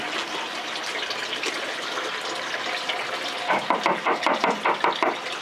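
A quick run of about ten knocks on a wooden front door, lasting about a second and a half and starting about three and a half seconds in, over a steady rushing hiss.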